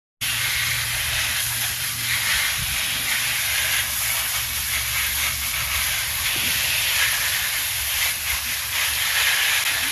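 Pistol-grip garden hose nozzle spraying water onto fresh fish fillets in a plastic basket and steel bowl, rinsing them: a steady hiss of spray that starts suddenly a little under half a second in.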